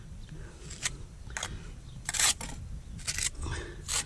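Steel pointing trowel scraping and cutting lime mortar on a brick trowel: several short metal-on-mortar scrapes about a second apart.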